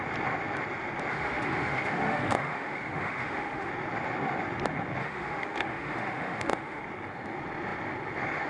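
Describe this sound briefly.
Thundercat inflatable racing boat running at speed through swell: a steady rush of wind on the microphone mixed with engine and water noise, broken by frequent sharp ticks.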